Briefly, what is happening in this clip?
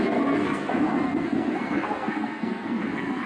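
Several go-kart engines running around an indoor track, their pitch rising and falling as the karts speed up and slow down through the corners, heard inside a large hall.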